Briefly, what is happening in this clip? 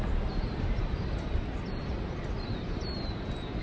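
Wind rumbling on the phone microphone.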